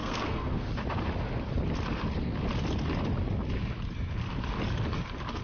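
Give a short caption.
Mountain bike riding fast down a dirt singletrack: a steady rush of wind on the microphone and tyre noise, with many sharp clattering knocks as the bike goes over bumps.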